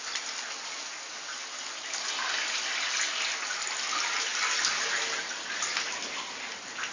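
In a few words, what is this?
water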